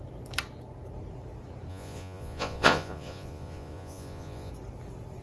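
A few faint clicks and taps as statue pieces are handled and keyed into the statue's base, the loudest about three seconds in, over a low steady hum.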